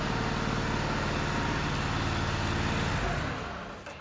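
A motor vehicle's engine running steadily at an even pitch, fading out near the end.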